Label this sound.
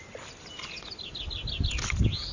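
knocking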